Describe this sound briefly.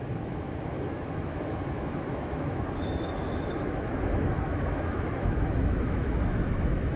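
Steady road traffic noise with a continuous low rumble, heard from a bicycle riding alongside cars and a bus.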